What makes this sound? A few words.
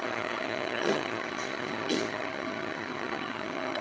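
steam train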